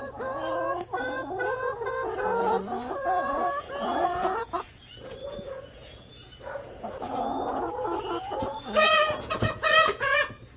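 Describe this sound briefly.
A flock of hens clucking: a run of short pitched calls from several birds.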